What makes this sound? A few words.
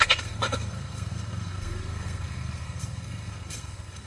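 monkey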